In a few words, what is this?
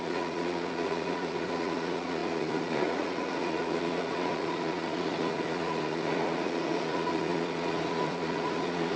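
machine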